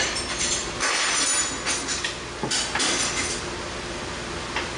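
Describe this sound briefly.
Metal clinks and scraping of a coilover strut's lower bracket being worked onto the steering knuckle.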